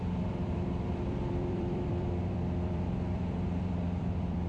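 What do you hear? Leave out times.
Cessna 172RG's 180 hp four-cylinder Lycoming engine and propeller running at takeoff power in the climb-out, a steady drone that holds unchanged throughout.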